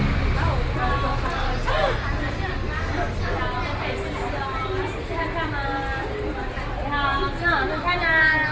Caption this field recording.
walking on the Road, Various shops voices, Tourists, Traffic Sound